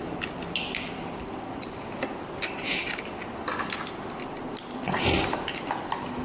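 Steamed shrimp being peeled by hand and eaten: scattered small clicks and cracks of shell, with chewing, and one louder brief noise about four and a half seconds in.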